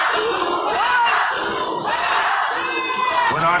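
Concert crowd cheering and shouting, many voices at once with individual high whoops and screams rising out of the din.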